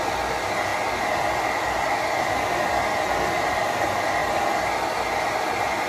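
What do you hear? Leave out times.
Handheld hair dryer running steadily, blowing dust off a computer RAM module held in front of it. A constant rush of air with a steady motor whine.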